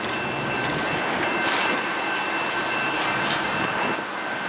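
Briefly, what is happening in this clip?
A steam-hauled heritage train running on the rails.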